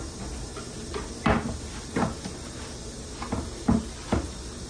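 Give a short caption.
A wooden cutting board being handled on a kitchen counter: about nine irregular knocks and clatters, two of them louder than the rest.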